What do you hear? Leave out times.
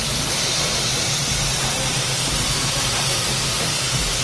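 Class L (Л-0022) steam locomotive standing and venting steam.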